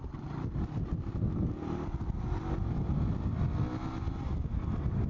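Motorcycle engine pulling away under acceleration, its pitch climbing steadily from about two seconds in until past halfway, over a constant low rumble.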